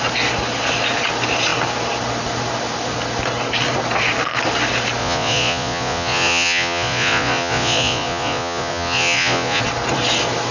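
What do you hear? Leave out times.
Pages of a glossy photo book being turned by hand.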